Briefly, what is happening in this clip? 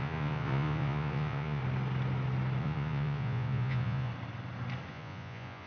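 Diesel engines of a Ford 6640 farm tractor and dump trucks running at work.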